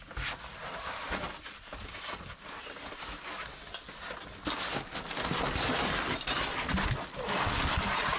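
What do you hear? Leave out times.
Rustling and scraping of a nylon backpack being handled and passed down right against the microphone.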